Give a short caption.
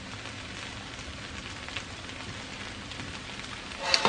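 Pad thai of rice noodles, chicken and vegetables sizzling steadily in a hot wok as it is stir-fried, with a metal spatula now and then clicking and scraping against the pan.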